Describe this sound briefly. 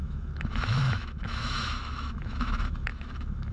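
Light aircraft's piston engine running steadily, heard inside the cockpit as a constant low drone.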